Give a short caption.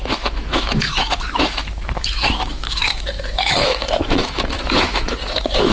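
A person biting and chewing brittle, crunchy food close to a clip-on microphone: dense, irregular crisp crunches and crackles.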